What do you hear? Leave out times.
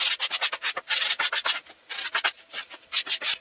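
Trim router spinning a 45° chamfer bit at high speed, a high whine that dips in pitch again and again as the bit bites into a wood block.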